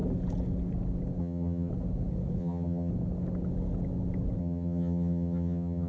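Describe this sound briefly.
Steady motor hum over rushing water as a kayak moves under power.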